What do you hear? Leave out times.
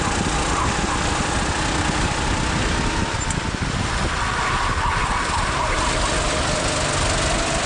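Go-kart engine at speed, heard from on board the kart over heavy wind and rumble.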